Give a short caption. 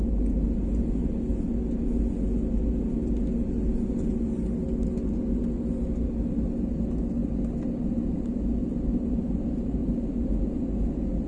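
Steady hum and rumble of an airliner's jet engines at low taxi thrust, heard from inside the cabin, with a few faint clicks.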